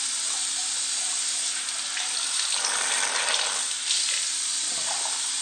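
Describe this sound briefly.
Bathroom sink tap running steadily while teeth are brushed, with a toothbrush scrubbing over the sound of the water and a steady low hum.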